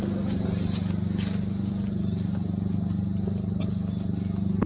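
An engine running steadily at an unchanging pitch, with a few faint ticks and a short sharp clatter near the end.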